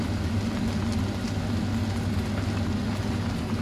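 Rice noodles sizzling steadily in a hot wok over a gas burner, with a steady low hum underneath and a few faint ticks.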